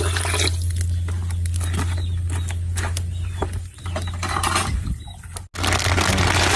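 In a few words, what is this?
water pouring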